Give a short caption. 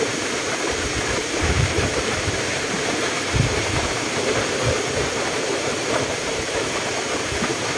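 Steady rushing of a waterfall and the shallow stream below it, an even hiss of falling water with a few brief low rumbles on the microphone.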